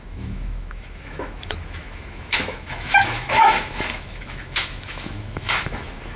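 Jack Russell terrier giving short, sharp yips and whines, roughly one a second from about two and a half seconds in. The dog is excited at a cat up a tree.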